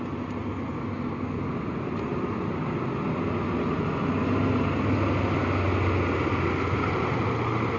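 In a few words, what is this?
bus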